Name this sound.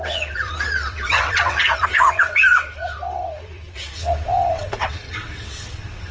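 laughingthrush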